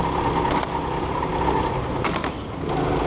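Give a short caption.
A go-kart's small single-cylinder engine running hard around the track, heard from on board. Its pitch climbs and falls again and again, with a few brief drops where the throttle is lifted.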